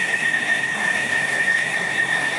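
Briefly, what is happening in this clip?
F-16 fighter's jet engine running at idle: a steady high whine over a rushing hiss.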